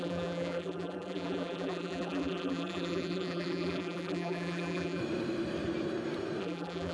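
Engine sound of a 1:16 scale radio-controlled Scania truck pulling a tipper trailer. It rises in pitch about two and a half seconds in and holds there, over a steady din of other model machines and the hall.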